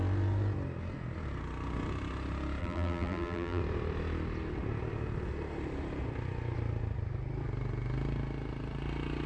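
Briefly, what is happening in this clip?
A motor vehicle engine running, its pitch slowly rising and falling.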